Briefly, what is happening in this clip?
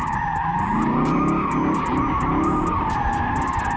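A car drifting, heard from on board.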